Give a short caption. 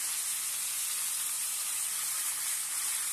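Sea bream and sautéed vegetables sizzling steadily in oil in a frying pan over a gas flame.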